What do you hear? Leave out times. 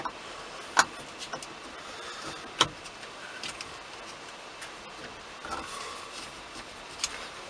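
A few scattered light clicks and taps of small parts being handled at the top of a 1983 Jeep Wagoneer's steering column with the wheel removed.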